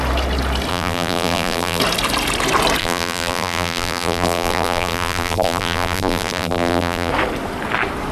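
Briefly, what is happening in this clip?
Water pouring from a metal spout into a stone fountain basin, a steady splashing trickle.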